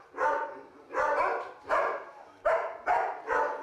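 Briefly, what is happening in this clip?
A pack of dogs barking together.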